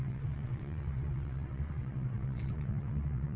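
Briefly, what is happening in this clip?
A motor engine running with a steady low hum.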